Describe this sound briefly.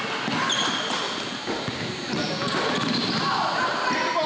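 Basketball being dribbled and bouncing on a hardwood gym floor during play, with shouting voices of players and spectators echoing in a large hall.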